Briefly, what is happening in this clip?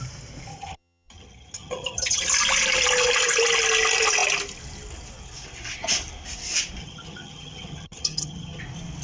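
Orange juice and pulp being strained through a metal mesh sieve into a glass jug, with soft liquid splashing and dripping.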